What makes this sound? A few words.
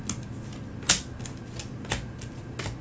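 trading cards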